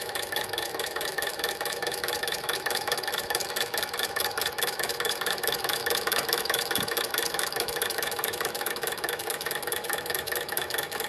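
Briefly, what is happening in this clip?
The working miniature piston engine of a custom model semi truck running, a fast, even mechanical clatter that continues without a break.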